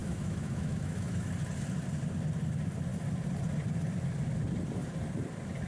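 Kubota DC-105X combine harvester's diesel engine running steadily as the machine cuts standing rice.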